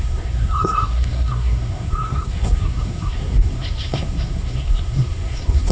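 Plains zebra cropping grass, with short faint tearing clicks every second or so, while small birds chirp: arched chirps in the first half and higher, quicker chirps later. A steady low rumble of wind runs underneath.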